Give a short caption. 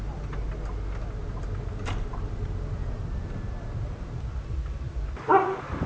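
Low, steady engine and road rumble inside a slow-moving car's cabin.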